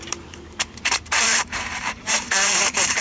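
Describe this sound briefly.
A voice from an AM broadcast coming through the small speaker of a Vega 404 transistor radio, running on a reduced 6-volt supply. Faint crackles come first.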